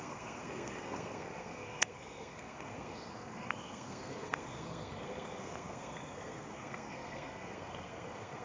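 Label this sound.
birds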